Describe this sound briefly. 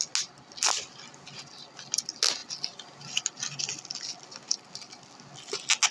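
Packaging of a model train car being worked open by hand: irregular short, sharp crackles and clicks.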